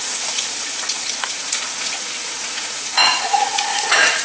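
Panko-breaded fish cake frying in hot oil in a grill pan: a steady crackling sizzle, with two sharp, ringing clinks about three and four seconds in.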